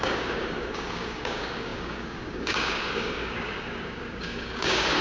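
Ice hockey practice: sharp knocks of pucks striking sticks, boards and glass, five in all, the loudest about four and a half seconds in, over a steady wash of rink noise from skates on the ice.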